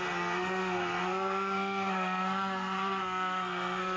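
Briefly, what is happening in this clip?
Sport motorcycle engine held at high revs at a steady pitch during a smoky rear-tyre burnout.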